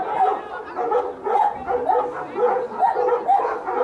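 Dogs barking repeatedly, about two barks a second.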